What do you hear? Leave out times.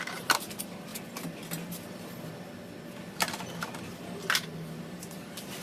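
Scattered sharp clicks and knocks of a screwdriver and hands working on a scooter's plastic body panels.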